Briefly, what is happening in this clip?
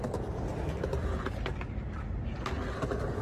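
Skateboard wheels rolling over a concrete bowl, a steady low rumble broken by sharp clacks of the board.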